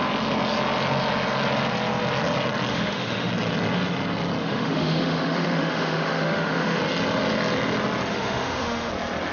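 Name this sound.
race car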